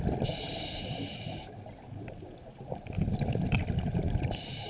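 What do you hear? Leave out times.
Scuba diver breathing underwater through a regulator.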